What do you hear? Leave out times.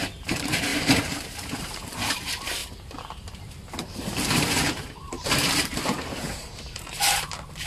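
Hands mixing a damp mash of duckweed and rice bran in a basin.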